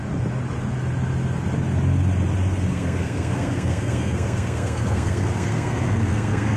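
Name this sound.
bus engine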